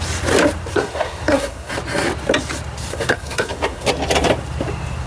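Irregular knocks, clicks and short scrapes of tractor parts and hand tools being handled as a part is worked loose, over a steady low hum.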